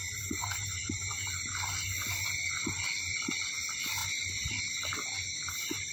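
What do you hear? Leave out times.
Night chorus of insects trilling steadily at several high pitches, with frogs calling in short croaks scattered throughout.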